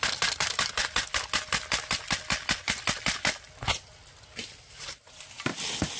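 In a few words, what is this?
knocking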